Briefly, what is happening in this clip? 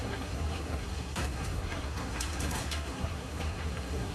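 Scattered clicks and light metallic knocks of tongs against the wire racks of an electric smoker as ribs are handled, over a steady low outdoor rumble.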